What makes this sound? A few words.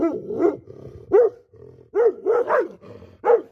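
dog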